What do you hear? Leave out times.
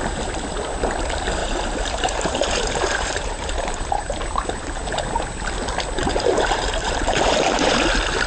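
Small sea waves lapping and trickling over a pebble shore: a steady, soft wash of water.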